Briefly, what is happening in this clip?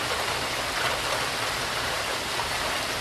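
Steady hurricane rain, an even hiss of falling water.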